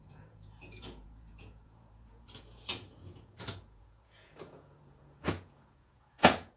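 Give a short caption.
Crockery and the wire rack of an Indesit dishwasher clicking and knocking as a cup is loaded into the top basket.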